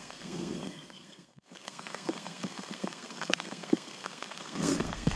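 Light rain falling on pond water, with many small drop taps close to the microphone. The sound drops out briefly a little over a second in, and a louder rustle comes near the end.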